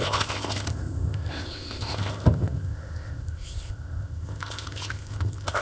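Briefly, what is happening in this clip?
Water splashing and sloshing beside a small boat as a landed bass is let back into the pond.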